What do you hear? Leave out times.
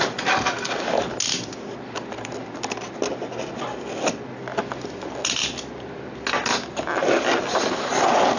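Toy airplanes and airport play-set pieces being handled, with repeated scraping, rubbing and clicking knocks.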